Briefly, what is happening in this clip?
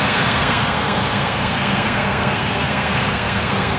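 Claas Jaguar 950 forage harvester chopping maize under load, running alongside a Fendt tractor pulling the trailer.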